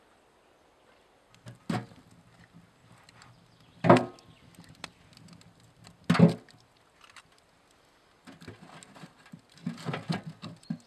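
Firewood being loaded into a small steel box wood stove: logs knocking against each other and the metal firebox. Three separate knocks a couple of seconds apart, then a quick run of clunks near the end.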